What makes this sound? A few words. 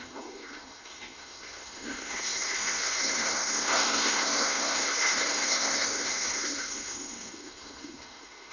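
pouring water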